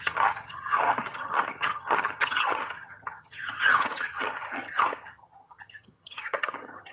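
Crunching and chewing of mouthfuls of shaved ice dusted with matcha powder, close to the microphone: dense, crackly crunches, a brief pause about three quarters of the way in, then a few more crunches.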